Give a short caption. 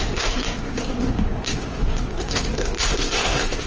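Trading-card packs being opened.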